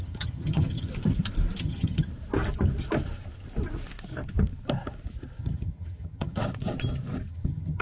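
Light jingling with scattered clicks and knocks inside a parked car's cabin, just after the engine's rumble stops at the start.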